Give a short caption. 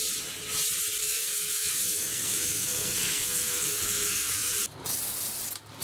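Wood being sanded: a cordless rotary tool with a small sanding drum whines and pulses as it works over a wooden cylinder.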